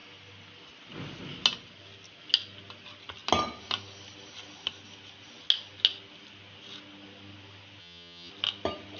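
Onion and gram-flour pakoda batter being mixed by hand in a steel bowl, with a series of sharp metallic clinks against the steel bowl and water pot.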